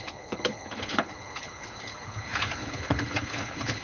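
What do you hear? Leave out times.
Someone rummaging through office cabinets: repeated short knocks and clicks of cabinet doors and handled objects over a steady hiss.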